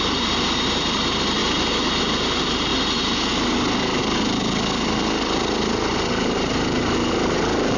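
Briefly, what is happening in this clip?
Eurocopter EC135 T2+ helicopter running on the ground, its twin turboshaft engines giving a steady turbine whine over the rotor noise.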